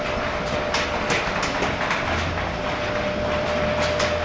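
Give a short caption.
Nissan Skyline DR30's FJ20ET turbocharged 2.0-litre four-cylinder engine running, a steady mechanical noise with irregular ticking through it.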